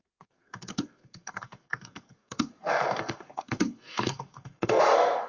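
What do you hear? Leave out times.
Typing on a computer keyboard.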